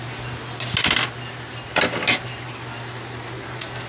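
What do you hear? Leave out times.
Metal scissors picked up and snipping off a cotton yarn end: a few short metallic clicks and rattles.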